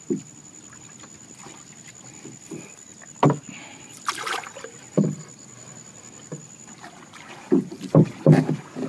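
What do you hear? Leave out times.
Irregular knocks and thuds on the wooden hull of a small fishing boat, mixed with brief splashes of water as the fisherman works over the bow.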